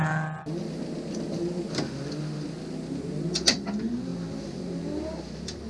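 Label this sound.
race engine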